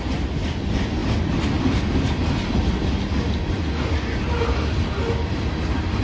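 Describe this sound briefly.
CN freight train's boxcars and covered hoppers rolling past at speed close by: a steady rumble of steel wheels on rail with a clickety-clack.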